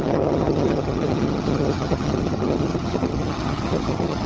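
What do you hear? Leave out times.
County 1184 four-wheel-drive tractor's diesel engine running steadily under load, pulling a six-furrow reversible plough through the ground.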